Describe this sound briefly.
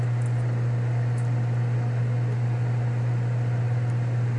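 Steady low electrical machine hum from the shop.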